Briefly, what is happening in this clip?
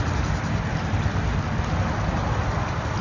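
Marker tip rubbing across a paper page in steady colouring strokes, a continuous quiet scratching as an area is filled in.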